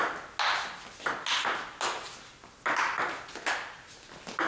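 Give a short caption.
Table tennis rallies: the ball clicking back and forth off the table and the bats in a quick, uneven run of sharp taps, with short breaks between points. One bat is faced with attacking short pimples and the other with long defensive pimples.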